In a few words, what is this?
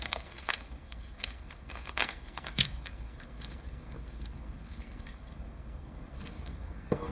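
paper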